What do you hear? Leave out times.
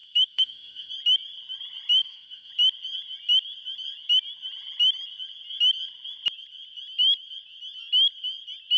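Spring peepers calling.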